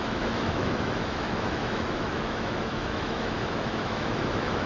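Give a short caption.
Steady rush of wind over an onboard camera's microphone on a Bixler 2 RC foam plane in flight, with the steady hum of its electric motor and propeller underneath.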